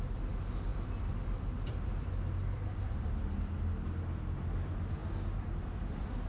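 Bus engine running steadily with road noise as the bus drives along, heard from inside the front of the bus.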